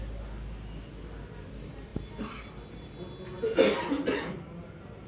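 A person coughing: a loud double burst about three and a half seconds in, over faint room murmur.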